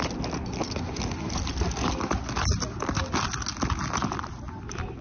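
Gold-tone metal key rings and clip on a small zippered coin purse clinking and rattling as the purse is handled. It makes a string of light clicks, with one louder clack about halfway through.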